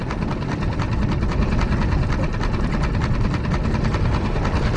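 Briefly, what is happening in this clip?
Small outboard motor on a fishing skiff running steadily at low speed, a continuous low rumble.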